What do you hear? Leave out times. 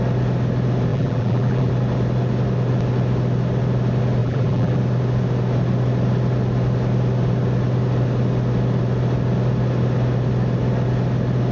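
Cessna 208B Caravan's PT6A turboprop engine and propeller droning steadily in the cockpit as the aircraft flares and touches down. It is a low, even hum that does not change in level, with no thump at touchdown.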